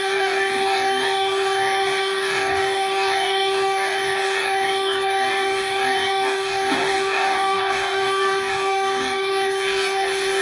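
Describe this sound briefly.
High-speed machining spindle on a parallel-kinematic robot running with a steady whine and a hiss, as the robot moves the tool through a machining task. A few brief, faint knocks come through now and then.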